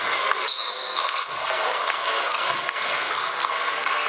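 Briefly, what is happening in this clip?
Ping pong balls clicking off the table and off sandpaper bats in rallies, with more ball clicks from neighbouring tables over a steady babble of voices in the hall.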